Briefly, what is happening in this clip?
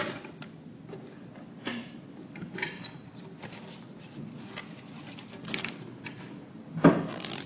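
Scattered light clicks and brief paper rustles of handling, as a paper number slip is drawn from a wooden lottery drum and passed along.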